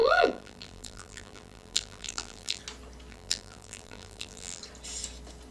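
A few short sung notes at the very start, then metal chopsticks and a spoon clicking and scraping against a stainless steel pan as noodles are stirred, in scattered irregular clicks.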